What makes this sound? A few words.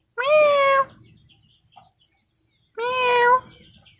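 cat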